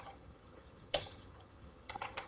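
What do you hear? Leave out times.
A few faint, sharp metal clicks from a hand tool working the 5/16 bolts on a Briggs & Stratton Intek engine's oil pump cover.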